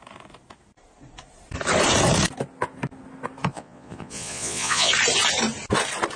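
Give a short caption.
A string of short household chore sounds.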